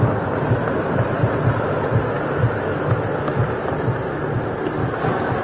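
Steady outdoor noise with irregular low buffeting of wind on the microphone.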